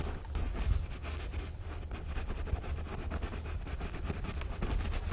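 Paintbrush scrubbing oil paint onto canvas: a quick run of short, scratchy strokes over a steady low hum.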